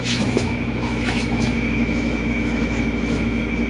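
Steady low hum of a running electrical appliance, with a few faint clicks and rustles in the first second and a half.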